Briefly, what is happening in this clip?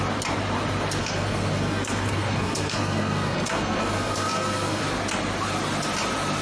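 Wide-format textile printer running while it prints fabric.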